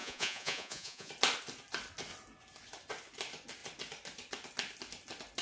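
A deck of oracle cards shuffled by hand: a quick run of papery slaps and flicks for about six seconds, then one more sharp tap just before the end.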